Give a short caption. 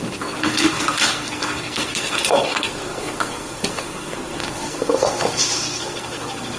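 Bengal kittens' claws scratching and clicking as they climb a sisal scratching post and scramble over a hammock and wooden floor: scattered, irregular scratches and ticks, over a faint steady hum.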